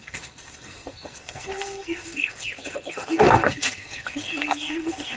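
A chicken clucking in short, repeated low notes, over the soft swish of a broom sweeping a mud floor. One sharp knock or clatter about three and a half seconds in is the loudest sound.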